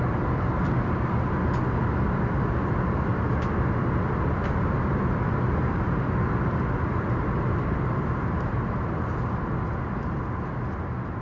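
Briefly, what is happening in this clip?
Steady cabin roar of an Embraer ERJ-145 in flight, its two Rolls-Royce AE3007 turbofans and the airflow heard from a window seat, with a faint steady hum on top.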